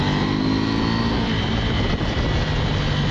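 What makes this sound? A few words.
motorcycle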